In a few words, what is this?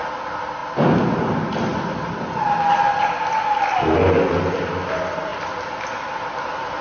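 splash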